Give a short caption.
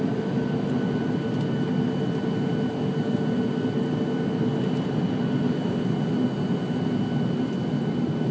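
Jet airliner cabin noise during the approach to landing: the engines' steady drone with a thin steady whine above it, heard from inside the cabin.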